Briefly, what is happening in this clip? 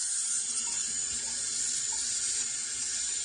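Steady high-pitched hiss of air escaping through a newly fitted Honeywell SuperVent automatic air vent as the hot-water boiler system fills with water.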